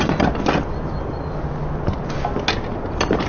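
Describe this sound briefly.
Rustling and scattered light clinks of a bag of tools being rummaged through, over a low steady hum.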